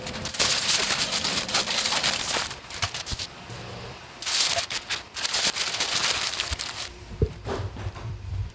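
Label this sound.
aluminium foil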